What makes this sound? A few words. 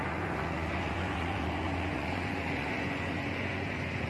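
engine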